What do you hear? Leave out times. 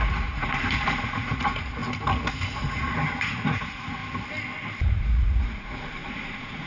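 Ice hockey play heard from inside the goal net: skate blades scraping and swishing on the ice, with frequent sharp clacks of sticks and puck.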